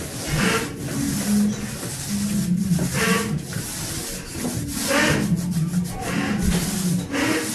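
Repeated rubbing, scraping strokes against a freshly top-coated epoxy floor, about one a second, from work on the wet coating.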